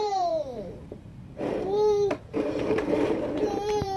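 A baby's high-pitched babbling: long drawn-out vocal sounds that slide down in pitch, with a short break about a second in.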